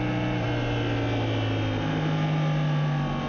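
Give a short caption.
Sport bike engine heard from on the bike at track speed, its pitch falling as the rider rolls off into corners and rising again on the throttle.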